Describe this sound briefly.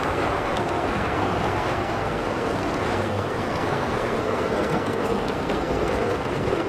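LGB G-scale model trains running on the track: a steady rumble of wheels and motors with faint clicks.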